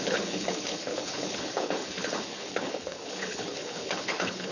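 Chicken pieces dry-frying in a steel wok over a gas flame, sizzling steadily while a metal ladle stirs them, clinking and scraping against the wok several times.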